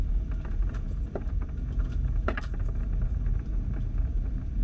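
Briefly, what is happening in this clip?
Off-road vehicle's engine running low as it drives slowly along a rough trail, heard from inside the cab, with scattered clicks and rattles.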